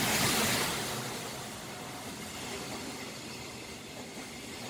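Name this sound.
freight train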